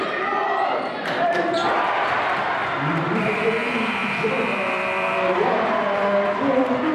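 Live basketball game sound in a gym: a ball dribbled on the hardwood court with a few sharp strikes, under steady shouting voices. A high steady tone holds for about two seconds midway.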